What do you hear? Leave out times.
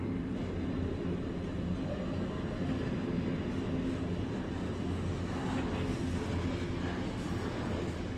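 Container freight train's wagons rolling past in a steady rumble of wheels on rail.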